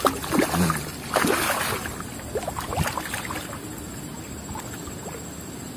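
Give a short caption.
A hooked fish thrashing and splashing at the water's surface against the line, in several loud bursts with quieter stretches between.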